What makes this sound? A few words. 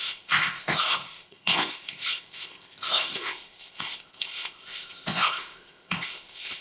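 spoon stirring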